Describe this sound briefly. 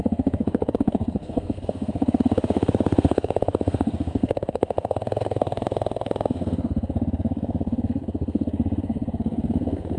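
The air-cooled single-cylinder four-stroke engine of a 2009 Honda CRF230L dual-sport motorcycle running under way, its pitch rising and falling with the throttle. Rattles and knocks come from the bike over rough ground.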